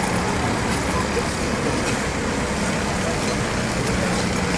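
Steady road-traffic noise with a low rumble, mixed with indistinct voices.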